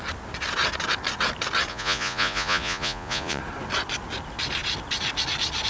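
Stick of homemade campfire charcoal scratching across drawing paper in quick sketching strokes, several a second.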